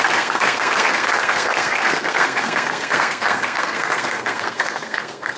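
Audience applauding, a dense patter of many hands clapping that thins out and fades away near the end.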